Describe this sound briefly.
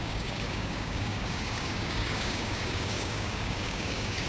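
Waterside ambience of passing cargo ships: wind buffeting the microphone and water washing, over a low steady hum from the ships' engines.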